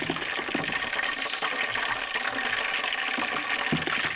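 Battered bluegill fillets sizzling and crackling in hot oil in an electric deep fryer as they turn crispy. There is a single clank near the end as the wire frying basket is lifted.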